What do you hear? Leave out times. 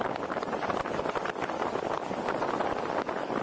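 Wind rushing over the microphone of a roof-mounted 360 camera, with the road noise of the moving MPV beneath it, growing louder as the car picks up speed.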